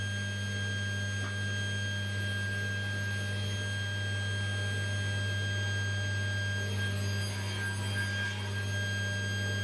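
Table saw running freely with no cut: a steady motor hum with a constant high whine from the spinning blade.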